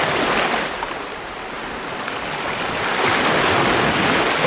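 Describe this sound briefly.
Surf breaking on a sandy beach: waves crash and wash up the sand one after another.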